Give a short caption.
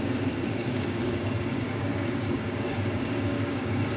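Sliced red onions sizzling in oil in a skillet, over a steady mechanical hum.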